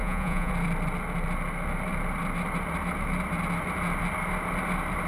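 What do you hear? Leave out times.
Twin Yanmar 260 hp diesel engines of a Stirling 34 powerboat running hard under way, heard through an onboard camera with wind and rushing water.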